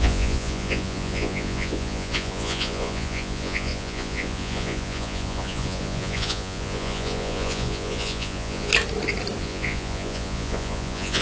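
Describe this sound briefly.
A person quietly chewing a mouthful of fried chicken sandwich, with faint scattered clicks of the mouth.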